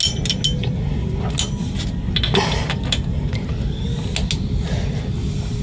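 Irregular light metallic clicks and ticks of a torque wrench and socket being handled and set onto the cylinder head bolts of an engine.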